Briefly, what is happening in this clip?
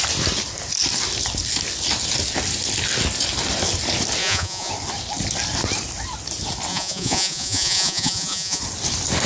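Footsteps of several people walking down a dry, stony slope, with scattered crunches and clicks of stones underfoot.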